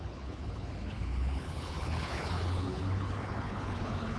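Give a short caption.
City street traffic.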